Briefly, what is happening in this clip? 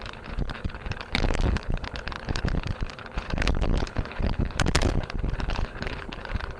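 Heavy wind buffeting on the microphone of a camera moving along a paved path: a gusty low rumble that rises and falls, broken by short knocks and rattles. A faint steady hum comes and goes.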